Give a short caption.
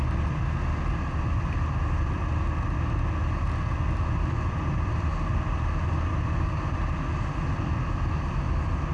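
Steady rushing wind and road rumble on the microphone of a camera travelling fast down an asphalt road, heaviest in the low end, with a few faint clicks.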